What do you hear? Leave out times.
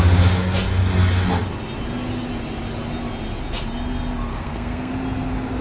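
Loaded diesel dump truck's engine working as it climbs a dirt haul road.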